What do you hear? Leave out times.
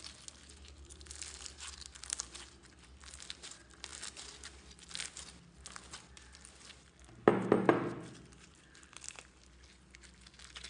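Clear slime loaded with purple plastic beads being squeezed and kneaded by hand, giving a dense, irregular crackling and crinkling as the beads shift and the slime stretches.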